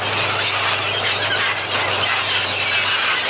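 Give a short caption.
T-55-type tank driving across grass.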